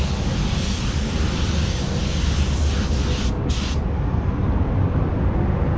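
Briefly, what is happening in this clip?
Compressed-air paint spray gun hissing steadily as paint is sprayed, over the steady low hum of the spray booth's ventilation.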